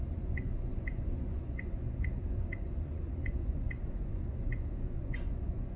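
Nest Learning Thermostat's control ring being turned step by step, giving a short, high click at each step as it scrolls through the settings menu: about a dozen clicks at an uneven pace of roughly two a second. A low steady hum lies underneath.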